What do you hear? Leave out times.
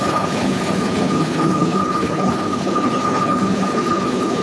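Melbourne suburban electric train arriving at a station platform, its carriages rolling past close by, with a steady high whine over the running noise.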